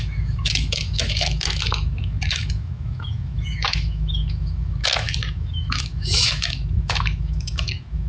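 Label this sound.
footsteps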